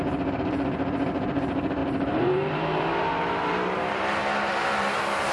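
Chevy II Nova drag car's engine running steady and loud on the starting line, then revving sharply about two and a half seconds in as the car launches. It pulls hard down the strip, rising in pitch and passing close by near the end.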